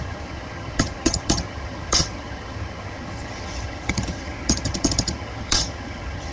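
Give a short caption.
Laptop keyboard being typed on in irregular short runs of key clicks, with a few sharper, louder key strikes.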